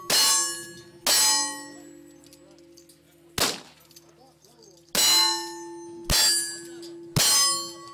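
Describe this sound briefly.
Gunfire in a cowboy action shooting stage.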